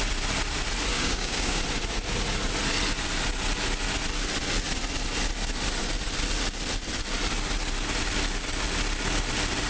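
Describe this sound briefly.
Steady drone of a skydiving jump plane's engine and propeller heard from inside the cabin, mixed with rushing air.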